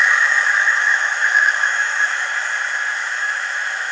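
Hand-held hair dryer running on its highest hot setting, a steady hiss of rushing air.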